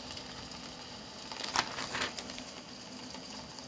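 Thin Bible pages being turned by hand, a short paper rustle about halfway through, over a faint steady hum.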